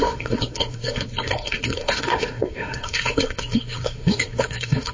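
Water sloshing and glugging inside a clear bottle turned back and forth close to the microphone, with many quick bubbly plops and small drip-like clicks, the loudest a little before halfway.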